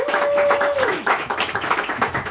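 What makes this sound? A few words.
applause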